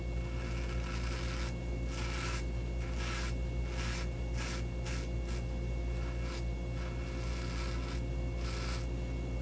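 Razor blade scraping through lather and stubble in a series of short strokes, some in quick runs, over a steady low hum.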